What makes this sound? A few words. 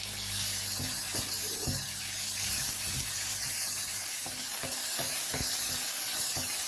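frying meat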